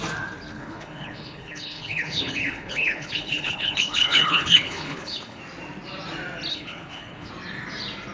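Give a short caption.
White high-flyer pigeons flapping their wings as they take off from a ledge, in two loud bouts of rapid wingbeats.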